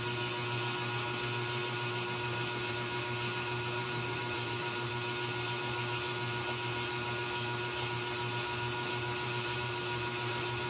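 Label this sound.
hum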